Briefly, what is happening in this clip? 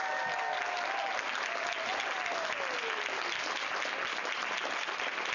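Audience applauding and cheering.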